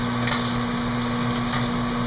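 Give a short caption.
Microwave oven running with a steady low hum while a capacitor burns inside it with green flames, giving scattered sharp crackles and pops.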